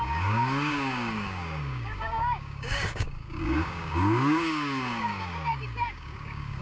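Benelli motorcycle engine revved three times, each rev rising and falling over about two seconds, with a short sharp noise about two and a half seconds in. Excited children's voices over it.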